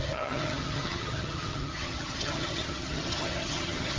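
Floodwater sloshing and splashing as horses wade through a flooded street, with a single dog bark about half a second in and a faint steady hum from about two seconds in.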